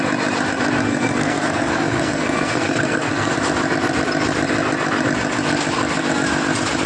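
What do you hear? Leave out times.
Car and motorcycle engines running inside a wooden 'well of death' drum.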